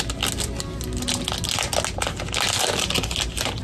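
Foil trading-card pack wrapper crinkling and tearing in the hands as it is pulled open and the cards are drawn out. The crackling comes in bursts, loudest about two seconds in and again near three seconds.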